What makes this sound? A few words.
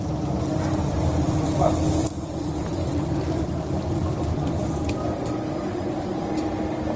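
sizzling steak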